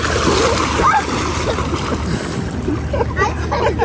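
Water splashing as a child kicks and paddles through a swimming pool, strongest in the first second and a half, with short voice sounds over it.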